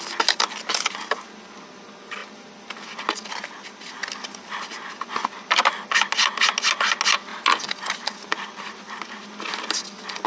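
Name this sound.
paper handling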